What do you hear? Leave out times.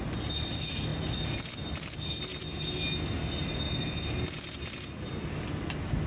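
Caltrain Stadler electric train rolling slowly toward the camera with a low rumble.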